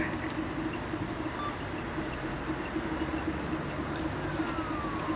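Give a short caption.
A fire engine's motor running with a steady drone, with a few sharp clicks and knocks over it.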